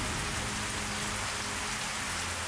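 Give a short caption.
Thunderstorm: low rolling thunder.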